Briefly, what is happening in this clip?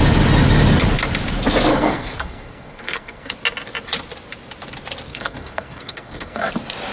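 1954 Bentley R Type's 4.5-litre inline six-cylinder engine idling steadily, heard from inside the cabin.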